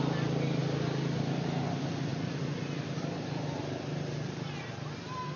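A steady low engine-like hum runs throughout, with a few short high chirping calls near the start and again near the end.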